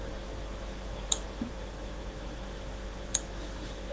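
Two sharp computer mouse clicks, about two seconds apart, over faint room hum.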